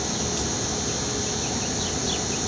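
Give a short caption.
Outdoor waterside ambience: a steady high-pitched insect drone with scattered short bird chirps over a constant background hiss.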